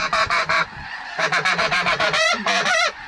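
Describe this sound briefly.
Goose call blown hard in long runs of rapid, evenly repeated clucks, broken by short pauses.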